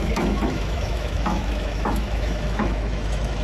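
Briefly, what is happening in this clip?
A steady low, engine-like rumble.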